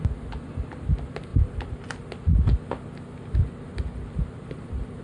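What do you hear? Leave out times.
Plastic applicator spreading adhesive over the back of a black Velcro sheet: irregular soft scrapes and taps.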